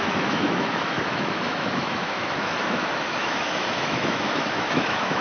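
Steady urban background: distant traffic noise mixed with wind on the microphone.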